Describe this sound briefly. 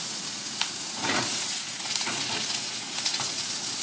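Pieces of mackerel pike (saury) and sliced vegetables sizzling in hot oil in a wok.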